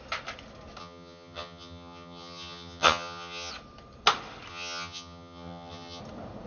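Sharp metallic knocks at construction formwork, struck at irregular intervals, each with a brief ring. The two loudest come about two and a half seconds in and again about a second later.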